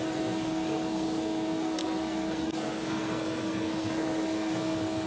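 Steady hangar room tone: an even hiss with a constant mid-pitched hum, and one faint tick about two seconds in.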